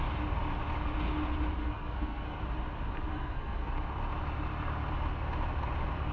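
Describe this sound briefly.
Motorcycle engine running steadily, with an even low rumble and a constant drone and no revving.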